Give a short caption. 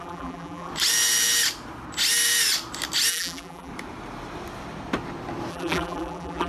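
Makita 18V cordless impact driver spinning freely with no load, a high, even motor whine in short trigger pulls.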